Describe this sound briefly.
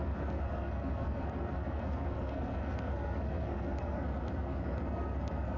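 GE C44AC diesel-electric locomotive engine running steadily under load while pulling a loaded coal train slowly through the unloader: a deep, constant drone with a steady higher whine over it.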